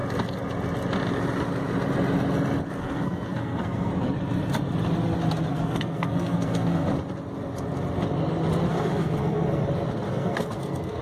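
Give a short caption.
A fishing boat's engine running steadily, with scattered knocks and clatters over it.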